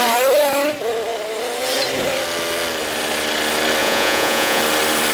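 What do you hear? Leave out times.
Babetta moped's 50 cc two-stroke engine running while riding a dirt track.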